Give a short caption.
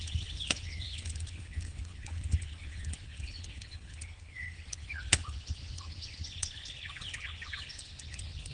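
Wood campfire crackling.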